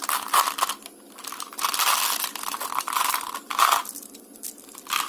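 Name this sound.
gum packaging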